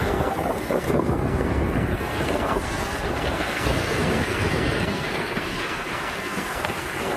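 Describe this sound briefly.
Wind rushing over the microphone of a moving motorcycle, with the bike's engine and road noise underneath.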